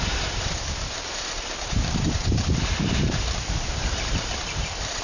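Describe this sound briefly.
Wind gusting on the microphone in open heathland.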